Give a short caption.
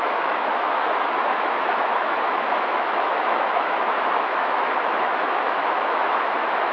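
Small rocky woodland stream running over stones and around fallen wood: a steady, unchanging rush of water.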